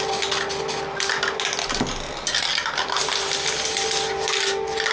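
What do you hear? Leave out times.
Aerosol spray-paint can hissing in a series of short bursts and one longer spray.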